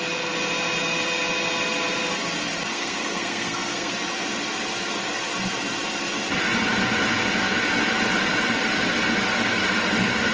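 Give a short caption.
Makera Z1 desktop CNC spindle driving a 1/8-inch single-flute end mill through an epoxy block on the rotary fourth axis in a roughing pass, with the vacuum dust extraction running. A steady rushing noise with several held tones that steps abruptly louder and quieter a few times.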